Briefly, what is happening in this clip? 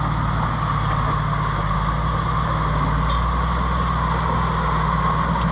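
Toyota LandCruiser 80 Series four-wheel drive running steadily as it drives over a rough dirt track, its engine note shifting with the throttle.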